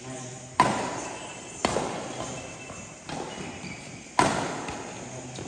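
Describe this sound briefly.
Badminton rackets striking a shuttlecock in a doubles rally.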